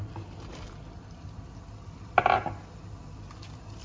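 Kitchen clatter at a steel pot of boiling water as broccoli florets are tipped in and stirred: a few light clicks at first, then one brief loud knock against the pot about two and a half seconds in.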